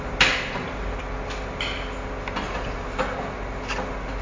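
Light clicks and taps of multimeter test probes touching and moving over a circuit board: two sharper clicks near the start, then fainter ones every half second or so. A brief high tone sounds about one and a half seconds in.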